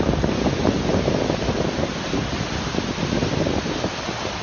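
Steady rush of wind and fast-flowing floodwater, with gusts buffeting the microphone.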